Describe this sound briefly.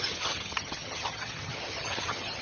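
Night insect chorus: a steady high-pitched trill.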